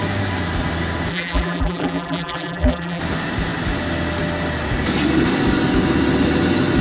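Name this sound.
machine noise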